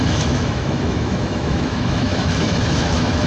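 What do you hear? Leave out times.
Regional push-pull train passing close at speed.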